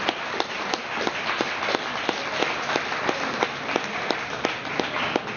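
Spectators applauding, with sharp, evenly timed clapping at about three claps a second.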